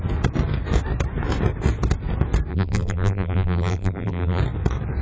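A dense barrage of aerial fireworks shells bursting: many bangs overlapping in quick succession, with no gaps between them.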